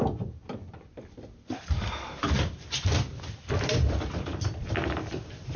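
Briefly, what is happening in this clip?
Sounds of work at a small kitchen sink.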